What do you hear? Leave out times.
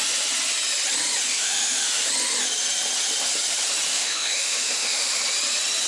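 DeWalt cordless drill spinning a paddle mixer through self-leveling floor underlayment in a plastic bucket, with a steady motor whine.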